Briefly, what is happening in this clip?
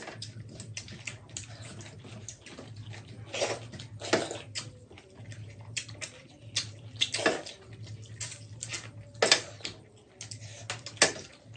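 Hand-eating of chicken curry and rice from steel plates: wet squelching and chewing, with frequent sharp smacks and clicks. A low hum pulses on and off underneath.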